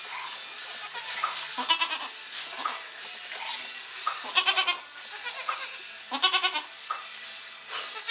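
Saanen/Alpine goats bleating: several short, quavering calls a second or two apart.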